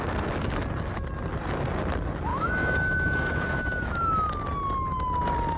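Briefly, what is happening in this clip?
Wind and road noise from a moving motorbike, with a siren sounding over it.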